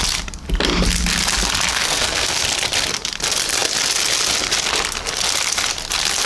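Thin clear plastic bag crinkling as it is opened and pulled off a plastic model-kit sprue, with a short lull just under half a second in.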